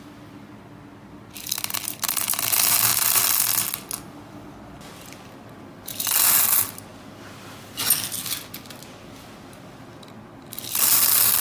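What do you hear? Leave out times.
Hard wax beads rattling as they are scooped with a metal scoop and poured into the metal pot of a wax warmer. The pours come in several separate bursts.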